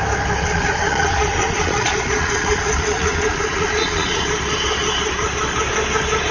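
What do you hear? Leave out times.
Tractor's diesel engine running with its PTO turning a tractor-mounted centrifugal water pump.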